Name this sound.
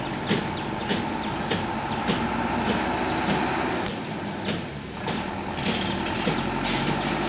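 tractor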